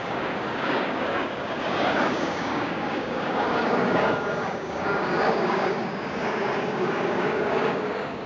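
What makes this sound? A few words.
jet airliner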